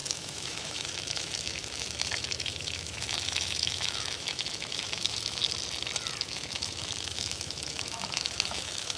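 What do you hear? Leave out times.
Breaded chicken pieces sizzling steadily as they shallow-fry in coconut oil in a nonstick frying pan, with scattered crackles.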